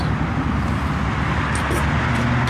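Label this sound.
background noise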